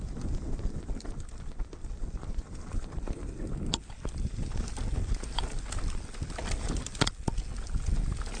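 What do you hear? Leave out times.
Wind buffeting and rumble on the microphone of an e-mountain bike descending a rough forest trail, with a few sharp knocks and rattles.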